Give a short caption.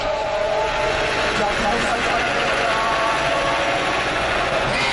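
Diesel farm tractor engines running steadily under load as they drag cultivators through soft dirt, heard over the noise of a large crowd and a voice.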